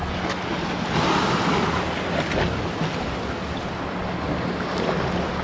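Sea water washing and lapping against the edge of a concrete pier, with wind buffeting the microphone; a louder wash of water comes about a second in. A low steady hum runs underneath.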